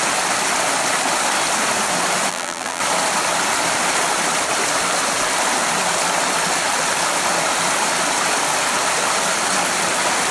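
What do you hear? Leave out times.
A forest stream running: a steady, even rush of flowing water with no breaks.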